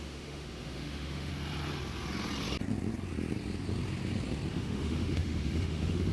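Engines of several quad bikes (ATVs) running as they ride along a dirt trail, slowly growing louder as they come closer. The sound cuts off suddenly near the end.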